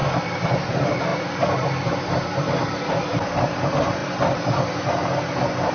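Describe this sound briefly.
Bambu Lab P1S 3D printer running: a steady fan hum.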